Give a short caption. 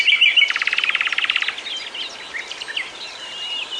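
Common nightingale singing: a string of varied phrases made of rapid repeated notes, trills and whistles, separated by short pauses.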